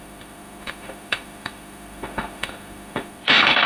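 A coin handled between the fingers for a flip, giving a few faint clicks, then a louder short clatter of rapid clicks and rustle about three and a half seconds in.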